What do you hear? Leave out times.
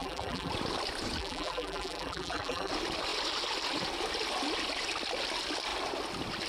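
Lake water lapping and trickling against the rocks and boat, with many small splashes and ticks scattered through.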